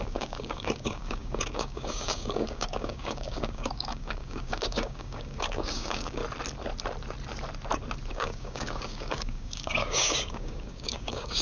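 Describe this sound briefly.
Close-miked chewing of webfoot octopus (jjukkumi), spicy stir-fried and parboiled: many small, quick clicks and crunches of the flesh between the teeth.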